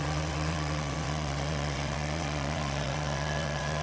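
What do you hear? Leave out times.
Subcompact tractor engine running steadily at working speed while the tractor drives the dirt trail.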